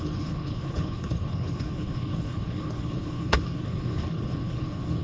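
Low steady hum with a few faint ticks and one sharp click about three seconds in.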